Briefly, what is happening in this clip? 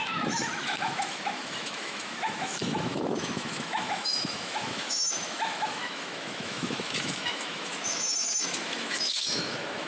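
Repeated short, high-pitched animal calls, scattered throughout, over background noise with a few clicks.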